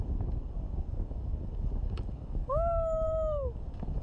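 Airflow rushing over the camera microphone during a tandem paraglider flight, a steady low rumble. About three seconds in, one high-pitched, drawn-out whoop rises, holds for about a second and falls away.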